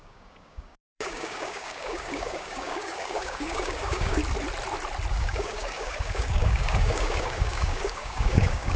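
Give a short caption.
A small brook trickling and gurgling through a sedge bog.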